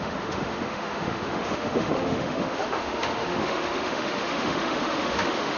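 Dodge WC62 6x6 truck's 230 cubic-inch flathead straight-six idling steadily, heard close at the open engine bay.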